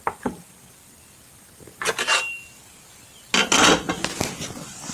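Crinkle cutter blade clanking and scraping against a metal soap cutting guide as it is pushed down through a loaf of soap: two light clicks at the start, a scrape with a brief metallic ring about two seconds in, and a louder metal clatter about three and a half seconds in that trails off in scraping.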